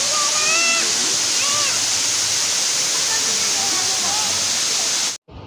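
Steady rush of a tall waterfall pouring onto rock and into its plunge pool, with faint voices of people calling over it; the sound cuts off abruptly near the end.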